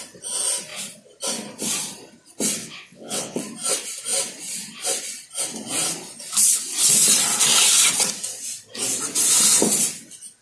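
Pencil scratching on paper in short, uneven strokes while an outline is sketched, with a longer, louder stretch of scratching about six and a half to seven and a half seconds in.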